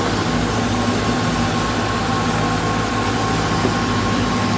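Diesel engine of a SANY SY155W wheeled excavator running steadily as it digs, an even hum with no sudden knocks.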